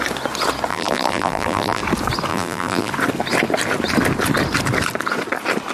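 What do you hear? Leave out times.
Polish Lowland Sheepdogs crunching and chewing raw carrots, with irregular sharp crunches throughout.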